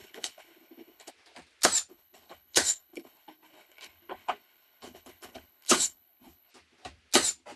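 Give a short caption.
Cordless nail gun driving nails into wooden siding boards.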